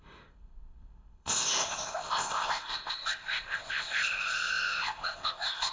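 Loud screaming, starting suddenly about a second in after a faint opening.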